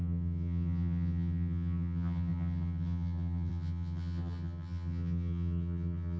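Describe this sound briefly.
MG Midget driving on the road, its engine running steadily at cruising speed under heavy wind and road noise.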